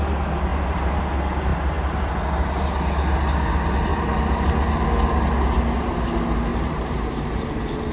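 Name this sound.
siren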